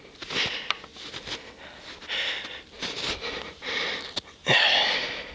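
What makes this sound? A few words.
breathing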